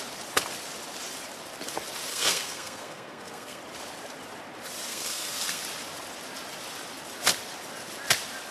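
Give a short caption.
Tall grass stalks being cut and snapped by hand: a dozen or so sharp snaps at irregular intervals, with rustling of leaves between them.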